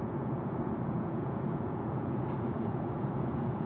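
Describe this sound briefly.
Steady rush of jet airliner cabin noise in cruise flight, heard from inside the cabin at a window seat.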